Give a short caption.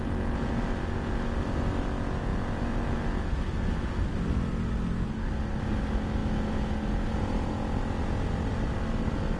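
Yamaha XVS650 V-Star's air-cooled V-twin accelerating under way.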